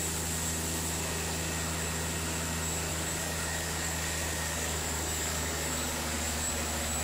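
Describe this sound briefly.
Scania 13-litre XPI inline-six diesel race-truck engine running steadily at an even speed, a low drone with a thin high whistle above it.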